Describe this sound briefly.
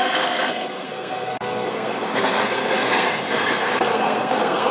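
Band saw cutting curves through wooden boards: the blade hisses and rasps in the wood over the saw's running motor. The cutting sound thins out briefly a few times as one cut ends and the next begins.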